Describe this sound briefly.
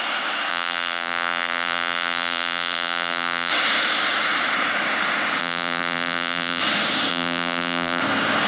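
Case IH 9230 Axial-Flow combine running steadily while cutting wheat with its draper header, a loud, even machine noise.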